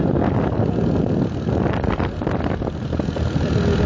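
Wind buffeting the microphone on a moving vehicle, in irregular gusts over steady low vehicle noise.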